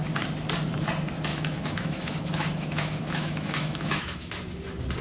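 Paper banknotes counted by hand with gloved fingers: a quick, irregular run of crisp flicks as a stack of $100 bills is thumbed through, thinning out near the end. A low steady hum runs underneath until about four seconds in.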